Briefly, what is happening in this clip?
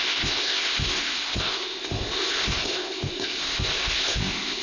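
Onions and garlic frying in oil in an aluminium wok, with light clicks of stirring.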